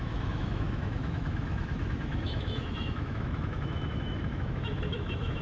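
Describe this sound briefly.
Steady engine and road-traffic rumble heard from a moving motorcycle in congested city traffic.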